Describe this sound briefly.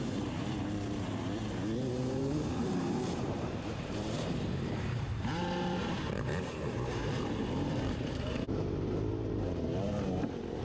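Husqvarna TX 300 single-cylinder two-stroke dirt bike engine being ridden hard, its note rising and falling constantly as the throttle is worked.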